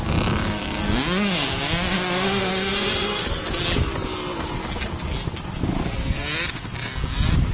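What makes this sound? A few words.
motorcycle engine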